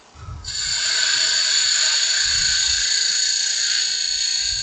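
Turning tool cutting the edge of a spinning aspen goblet blank on a wood lathe: a steady, high-pitched scraping whine of the cut. It breaks off right at the start as the tool leaves the wood and starts again about half a second in.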